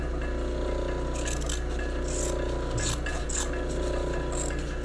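Scissors snipping through oilcloth in a series of short scratchy cuts, the loudest about three and a half seconds in. Under it, the steady hum of the Merrow overlock's electric motor running, which is quieter than a lot of them.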